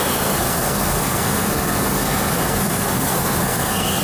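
Steady, even background noise with a faint low hum, unchanging throughout, with no distinct knocks or tool sounds.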